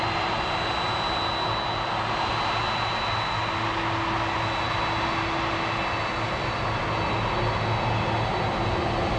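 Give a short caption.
Boeing 767-300 freighter's twin jet engines running steadily as it taxis.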